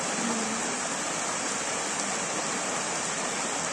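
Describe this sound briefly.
Shallow rocky stream flowing over stones and small cascades: a steady, even rush of water.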